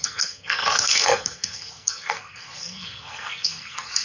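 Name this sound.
rustling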